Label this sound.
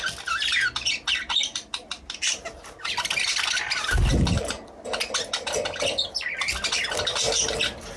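budgerigar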